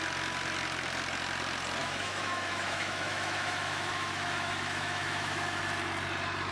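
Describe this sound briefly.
New Holland Ghazi tractor's diesel engine running steadily, pulling a heavy-duty tine cultivator through stubble field soil.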